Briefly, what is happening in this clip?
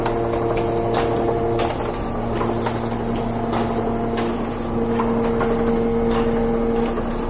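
Redington Model 9V vertical cartoner running, loading cartons on its chain conveyor. A steady machine hum carries several pitched tones that drop in and out, over repeated mechanical clicks and knocks.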